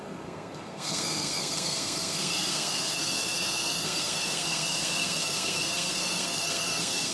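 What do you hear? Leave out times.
A cordless power tool running against the steel frame of a welding table.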